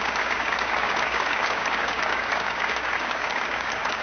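Crowd applauding steadily, a dense clatter of many hands clapping.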